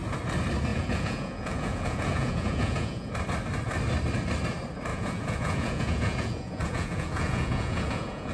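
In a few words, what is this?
freight train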